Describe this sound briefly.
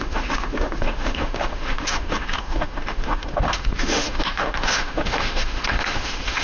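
Close-miked mouth eating sounds: wet chewing, smacking and biting with many sharp clicks, as dark braised pork intestine is eaten.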